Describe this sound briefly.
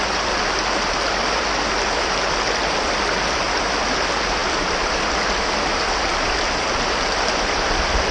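Small rocky brook running over stones in shallow riffles: a steady, even rush of water.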